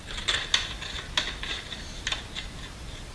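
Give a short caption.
Small car-parts packaging being handled.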